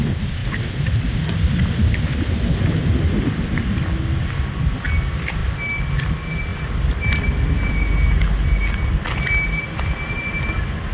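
Uneven low rumble of wind buffeting the microphone outdoors, with a few faint ticks. About halfway through a thin, steady high-pitched tone comes in and holds to the end.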